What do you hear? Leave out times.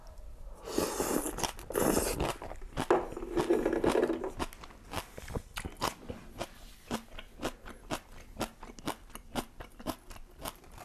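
Close-up eating sounds of a person eating cold young-radish kimchi noodles and a fried cheese pork cutlet: crunchy chewing and biting with many small clicks.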